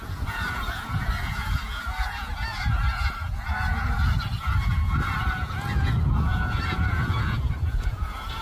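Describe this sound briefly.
A large flock of wild geese calling, with many honking calls overlapping continuously, over a steady low rumble.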